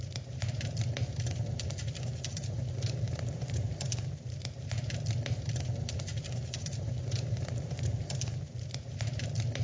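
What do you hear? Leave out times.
Wood fire burning in an open fireplace, crackling with many small sharp pops and snaps over a steady low rumble of the flames.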